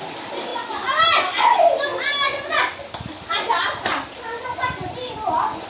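Children's high-pitched shouts and calls, several in a row, with splashing water underneath.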